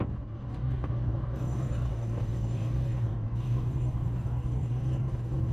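Boat's outboard motor running with a steady low hum, growing louder about half a second in and then holding. A sharp click sounds near the start.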